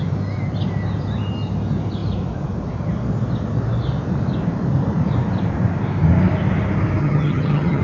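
Distant rail motor 402's twin 6-71 diesel engines running steadily as the railcar approaches, the low hum growing slowly louder. Birds chirp over it throughout.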